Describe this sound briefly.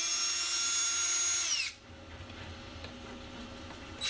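DeWalt cordless drill/driver backing Phillips screws out of a window-shade mounting bracket.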